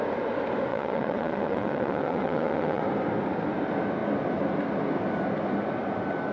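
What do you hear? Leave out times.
Diesel-locomotive-hauled train approaching.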